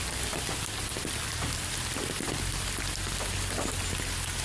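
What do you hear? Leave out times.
Steady rain falling, with scattered individual drops ticking.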